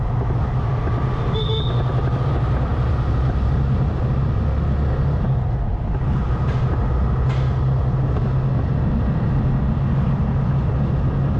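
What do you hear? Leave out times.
Motorcycle engine running steadily under way, with wind and road noise.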